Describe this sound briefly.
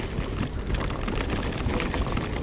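Wind rumbling on the microphone of a handlebar-mounted camera, with bicycle tyres rolling over a dirt and gravel road as a loaded touring bike is ridden along. The noise is steady, with no single loud event.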